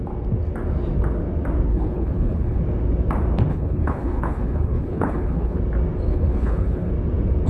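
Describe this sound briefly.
Table tennis ball clicking off the rubber paddles and the table as the players rally.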